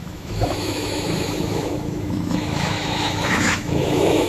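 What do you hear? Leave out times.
Domestic cat purring faintly as it is stroked, a low steady rumble, with brief soft rustles of a hand rubbing its fur.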